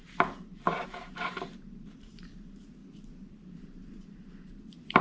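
Fingers spreading and rubbing moist potting soil in a small terracotta pot: soft scraping and rustling, with a few sharper scrapes in the first couple of seconds.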